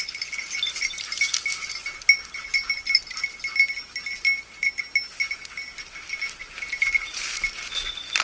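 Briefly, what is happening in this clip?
A hunting dog's collar bell jingling with constant irregular shaking as the dog moves through the brush.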